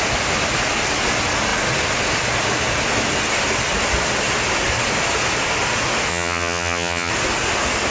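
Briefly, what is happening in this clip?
Waterfall and rocky mountain stream rushing, a steady noise of falling and tumbling water.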